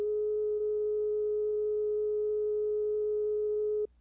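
Line-up test tone that runs with colour bars at the head of a videotape recording: a single steady beep held at one pitch, which starts and cuts off abruptly.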